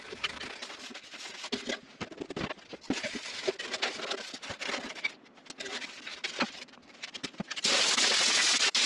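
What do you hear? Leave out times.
Garage work noises.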